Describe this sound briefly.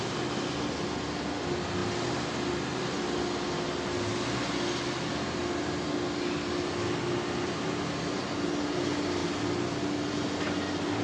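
Bulk carrier's deck crane machinery running continuously: a steady mechanical drone with a constant hum. A lower note steps up and down as the winch hoists and lowers the clamshell grab.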